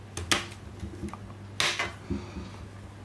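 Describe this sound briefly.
Plastic Blu-ray case being handled and set down, with a series of sharp clicks and knocks as a disc is pressed off the case's centre hub and lifted out, over a steady low hum.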